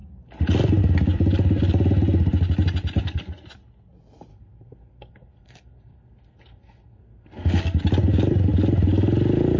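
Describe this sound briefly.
XPRO DB-X29 dirt bike's single-cylinder engine started from cold.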